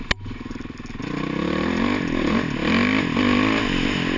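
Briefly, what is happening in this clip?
Dirt bike engine heard from a helmet-mounted camera.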